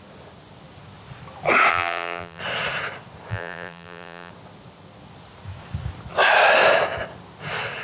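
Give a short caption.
A man breathing hard through reps of a dumbbell single-leg Romanian deadlift.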